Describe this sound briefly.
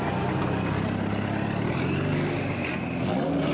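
Mitsubishi Lancer Evo VI rally car's turbocharged four-cylinder engine running at low speed with repeated throttle blips, the revs rising and falling again and again.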